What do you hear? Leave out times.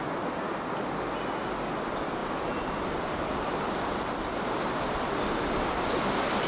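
Cloud-forest ambience: a steady background hiss with small birds giving scattered high-pitched chirps and short trills, a few of them falling in pitch.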